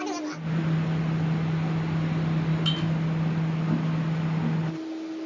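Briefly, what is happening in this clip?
Steady mechanical hum with room noise.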